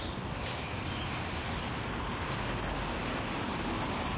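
Steady rushing noise of wind on the microphone, swelling a little past the middle.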